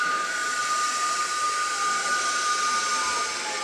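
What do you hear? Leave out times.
A play train's air-horn train whistle blowing continuously: two steady tones over a hiss, held on because its switch is stuck.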